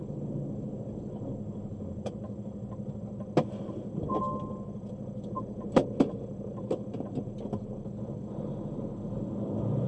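Steady road and engine noise heard inside a moving car. Several sharp clicks come between about three and eight seconds in, and a brief beep sounds around four seconds in.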